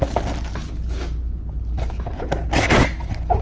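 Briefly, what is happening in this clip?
Sealed cardboard boxes of trading-card packs being opened and the packs taken out by hand: cardboard and plastic wrap scraping, crinkling and tearing, with knocks as boxes are handled, in irregular bursts.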